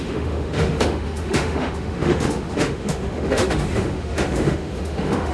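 Footsteps and irregular knocks of passengers walking through an airport jet bridge, about two a second, over a steady low rumble.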